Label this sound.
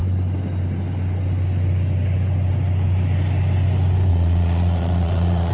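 train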